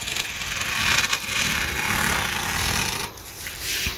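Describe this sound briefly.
Scissors cutting through a vinyl billboard tarp.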